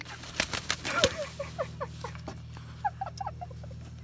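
A white cockatoo flapping its wings in a short flurry, followed by two runs of quick, short chirping notes that fall in pitch.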